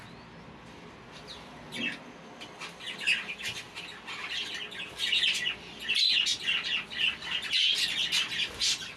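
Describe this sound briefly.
Several budgerigars chattering in a cage.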